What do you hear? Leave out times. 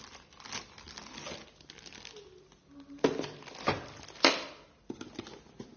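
Clear plastic wrap crinkling and rustling as it is handled and pulled off a robot vacuum, in irregular stretches with short pauses between them.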